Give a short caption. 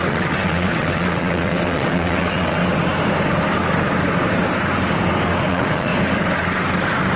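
Large helicopter running on the ground with its main and tail rotors turning: a steady, loud turbine and rotor noise with no change in pitch.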